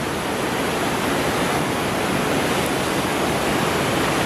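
Steady rush of fast-flowing water from a mountain river, an even, unbroken roar of water with no separate splashes.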